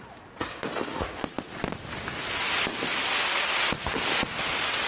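Fireworks display: aerial shells bursting in a quick run of sharp bangs, then a few more spaced out, over a hiss that swells from about one and a half seconds in.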